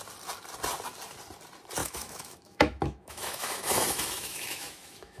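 Cardboard and paper packaging of a tablet case rustling and crinkling as the box is opened and the case pulled out, with one sharp knock about two and a half seconds in.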